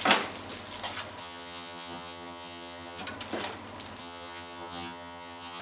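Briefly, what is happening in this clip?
Spaghetti and sliced pork sizzling in a hot frying pan while being stir-fried and tossed with silicone-tipped tongs, with clicks and scrapes of the tongs in the pan.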